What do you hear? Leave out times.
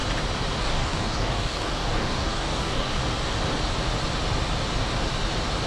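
Steady rushing noise in a Boeing 737 MAX flight deck during the climb, with gear and flaps up: air flowing past the cockpit and the jet running, even and unchanging throughout.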